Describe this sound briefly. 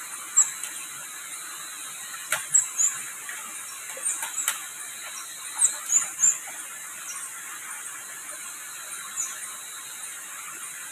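Night insects chirping steadily, with scattered faint clicks and knocks as a plastic plate is rinsed in a stream and carried back over the rocks.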